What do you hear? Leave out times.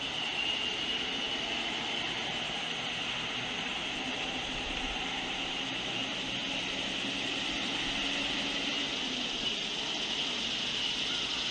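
A gray squirrel gnaws and scrapes at a pine cone.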